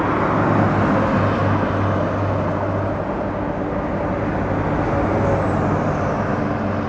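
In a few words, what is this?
bus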